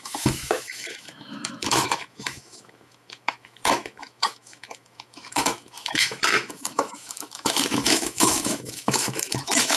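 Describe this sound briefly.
Trading-card box packaging being torn open and handled: crinkling plastic wrap and tearing with many short clicks and scrapes.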